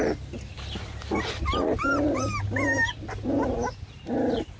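Puppies whining and yipping: a string of about eight short, high calls, several arching up and down in pitch, most of them in the middle stretch, over a low rumble.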